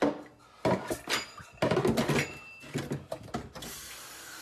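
A quick run of knocks and clatters, a few with a brief metallic ring, as things are handled; about three and a half seconds in they stop and a steady hiss sets in.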